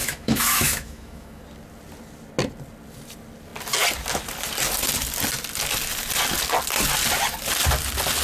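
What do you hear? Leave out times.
Plastic shrink-wrap being torn and crinkled off a 2019 Bowman Draft Super Jumbo box of baseball cards, with its cardboard lid being worked open.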